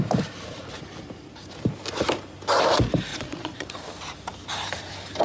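Sheets of patterned scrapbook paper being handled and turned over, with a few light taps and a papery swish about two seconds in.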